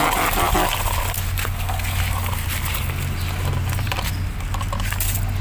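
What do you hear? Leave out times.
Scattered clicks and light scraping from a plastic toy dump truck being handled and tipped on dry dirt, with soil pattering out, over a steady low hum.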